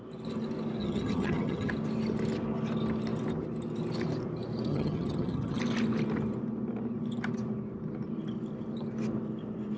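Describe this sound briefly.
Fishing reel being cranked with scraping and scattered clicks while a hooked fish is fought on a hard-bent rod, over a steady low hum.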